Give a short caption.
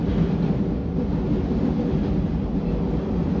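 Meitetsu 4000 series electric train running along the track, heard inside the driver's cab: a steady, even rumble of the moving train.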